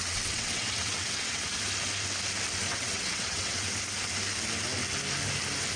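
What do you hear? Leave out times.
Frog legs frying in foaming butter in a black steel pan.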